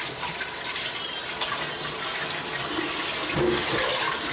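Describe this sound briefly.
Water running from a kitchen tap into the sink.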